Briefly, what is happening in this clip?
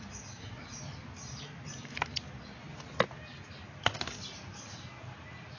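Several sharp, separate clicks and taps of a screwdriver and screws against a washing machine's plastic gear case while it is being screwed down, over faint, repeated short high bird chirps.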